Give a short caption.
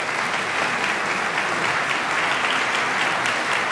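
The last piano chord dies away.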